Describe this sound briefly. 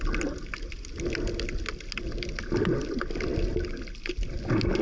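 Muffled underwater water noise picked up by a submerged camera: water sloshing and gurgling with small clicks and short bubbling glides.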